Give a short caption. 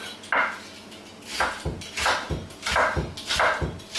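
Cleaver chopping spring onions on a wooden chopping board.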